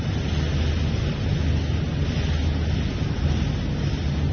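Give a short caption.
Steady low hum of a boat's engine under way, mixed with water rushing past the hull and wind buffeting the microphone.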